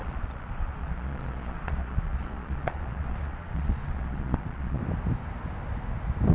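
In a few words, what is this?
wind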